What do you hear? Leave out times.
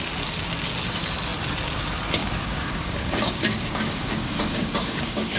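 Metal ladle clinking and scraping against a wok while noodles and vegetables are stir-fried.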